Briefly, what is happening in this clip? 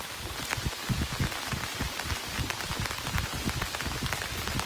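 Steady rain falling, a dense even hiss dotted with countless small drop ticks.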